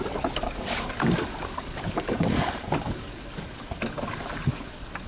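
Small boat on open sea: water slapping the hull and wind on the microphone, with scattered short clicks and knocks of tackle and boat, and a brief hiss near the end.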